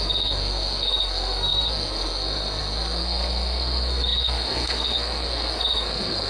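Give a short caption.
Crickets chirping faintly.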